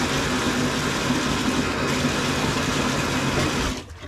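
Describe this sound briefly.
Bathtub tap running full and steady as water is caught in a cup to wet a puppy.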